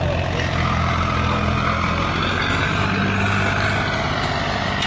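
Solis 5015 tractor's diesel engine running steadily under load in second gear, pulling a fully opened 16-disc harrow through dry soil. A sharp click near the end.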